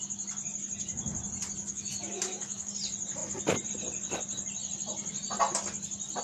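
A few soft, low clucks from an Aseel rooster and hen, with a couple of sharp taps, over a steady, fast-pulsing high cricket trill.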